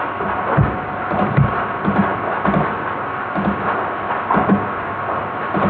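Scattered clicks and taps of a computer keyboard and mouse, irregular and unhurried, with a few heavier thumps among them.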